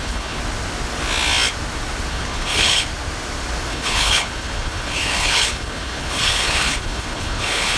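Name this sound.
bench grinder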